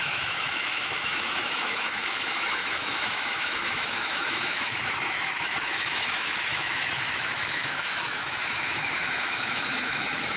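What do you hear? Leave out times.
Wood lathe running steadily, with the scraping hiss of a turning tool cutting the spinning blank.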